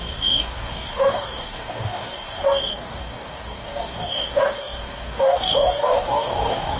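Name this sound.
pig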